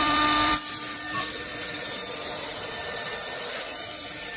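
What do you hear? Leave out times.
Multi-function woodworking drilling and milling machine running a job: its spindle cutting a wood panel under brush dust hoods with dust extraction running.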